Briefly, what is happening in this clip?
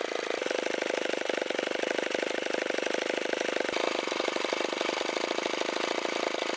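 Old Mitsubishi hopper-cooled single-cylinder stationary engine running steadily at idle, with fast, even firing pulses. It starts abruptly just after the opening.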